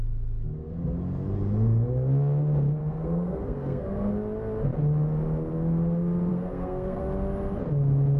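Turbocharged four-cylinder engine of a stripped, caged VW MK7 GTI track car, heard from inside the gutted cabin, accelerating hard. Its pitch climbs, breaks at gear changes about two and a half and four and a half seconds in, climbs again and then drops to a lower steady note near the end.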